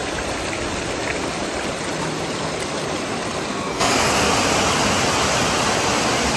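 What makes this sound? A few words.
creek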